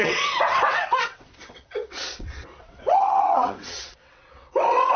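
Young men laughing and yelling in three loud bursts, with no clear words.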